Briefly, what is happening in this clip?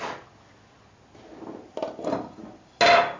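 Lid of a round metal tin being twisted and pulled off.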